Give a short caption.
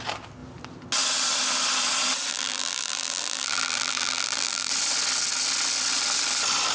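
A stiff broom sweeping grit and metal filings off paving tiles in short, irregular strokes.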